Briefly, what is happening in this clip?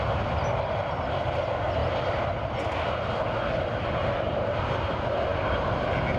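Airbus A319 jet engines spooling up to take-off thrust on the take-off roll.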